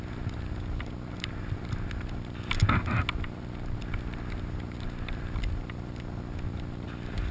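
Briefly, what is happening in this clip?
Steady rumble of wind and movement buffeting a body-worn camera while gliding through deep powder snow.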